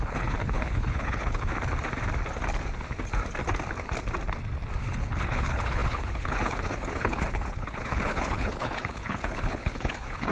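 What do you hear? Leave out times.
Mountain bike descending rough forest singletrack, heard from a chest-mounted camera: tyres rolling and crunching over stones, dirt and roots, with the chain and bike rattling at every bump.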